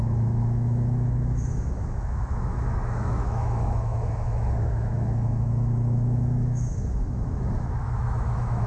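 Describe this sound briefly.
Car engines droning steadily at motorway cruising speed.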